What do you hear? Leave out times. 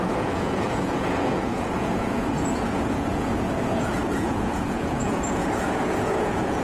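Interior running sound of a JR East E217-series electric train car fitted with MT73 traction motors, travelling at speed: a steady rumble of wheels on rail and motor noise.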